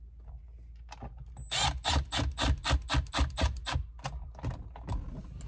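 Screwdriver ratchet clicking in quick strokes, about five clicks a second for a couple of seconds, then a few scattered clicks, as small screws are snugged into a plastic console lid.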